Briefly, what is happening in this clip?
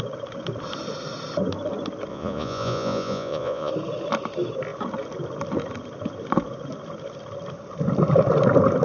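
Scuba diver breathing through a regulator underwater, heard through the camera housing.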